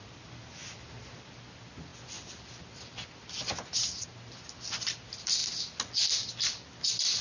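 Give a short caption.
Thin translucent paper handled by hand on a tabletop: quick light ticks and taps as fingers press and shift the sheet.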